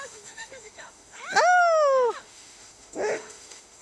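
Dog barking during a game of fetch: one loud, drawn-out bark that rises and then falls in pitch about halfway through, and a shorter bark near the end.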